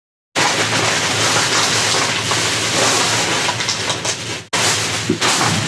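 Loud, even rushing noise with no tone or rhythm, like close rustling or hiss. It starts abruptly about half a second in, breaks off for a moment near five seconds, and cuts off suddenly at the end.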